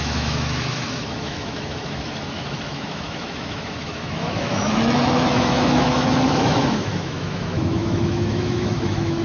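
School bus engine running, rising in pitch about halfway through as it revs up, then holding a steady note.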